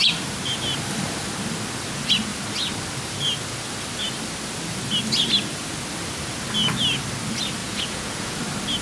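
House sparrow chirping: a dozen or so short, high chirps at irregular intervals, over a faint low background rumble.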